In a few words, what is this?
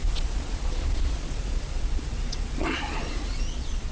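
ambience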